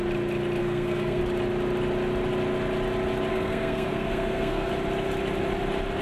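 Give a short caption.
Goggomobil's air-cooled two-stroke twin engine running steadily while the car cruises along a country road.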